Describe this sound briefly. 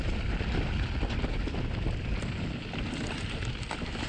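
Wind noise buffeting the camera microphone while a mountain bike is ridden along a wooded trail, with short knocks and rattles from the bike going over bumps.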